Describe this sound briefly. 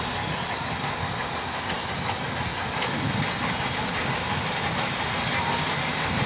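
Steam-hauled train of Southern Railway #154, an 1890 Schenectady-built locomotive, running on the track.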